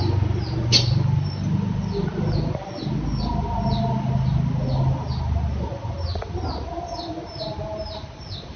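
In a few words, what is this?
bird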